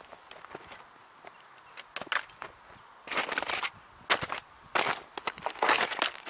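Die-cast metal Ferrari model car being crushed under sneaker soles: irregular sharp cracks and snaps of breaking parts, mixed with crunching grit, loudest in the second half.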